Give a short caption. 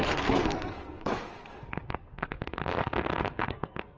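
Fireworks display.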